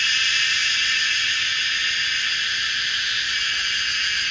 三角崙, 埔里鎮, Taiwan - In the woods
In the woods, Cicadas sound
Zoom H2n MS+XY
12 July 2016, 17:59